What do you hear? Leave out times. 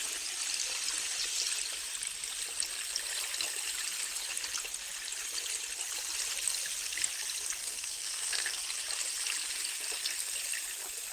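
Steady underwater water noise from a boat-mounted underwater camera in murky river water: an even, fairly high hiss with fine crackling throughout, and no clear whale calls.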